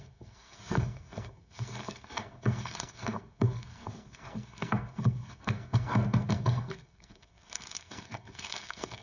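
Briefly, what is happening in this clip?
Thick slime being handled, squeezed, kneaded and pressed, giving sticky crackling sounds.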